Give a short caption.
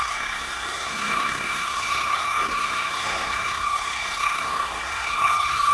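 Electric horse clippers running with a steady high-pitched hum, the level rising and dipping slightly as the blades cut through the horse's coat.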